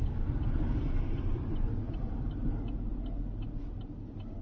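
A car's turn-signal indicator ticking evenly, about two to three ticks a second, over the low rumble of the engine running as the car rolls slowly to pull in and park.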